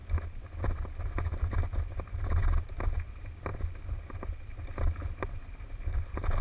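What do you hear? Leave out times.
Wind buffeting the microphone of a helmet camera on a mountain bike riding fast downhill, a steady low rumble.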